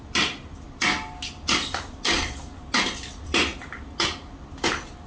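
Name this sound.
snow shovel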